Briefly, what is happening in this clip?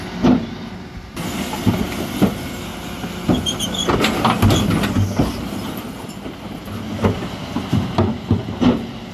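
Mercedes Econic bin lorry with a Terberg Olympus rear-loader body, its engine running steadily while the hydraulic bin lifts raise and tip blue recycling wheelie bins.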